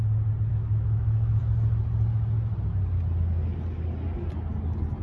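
Low, steady hum of an engine, most likely a motor vehicle's, dropping slightly in pitch about three seconds in and easing off toward the end.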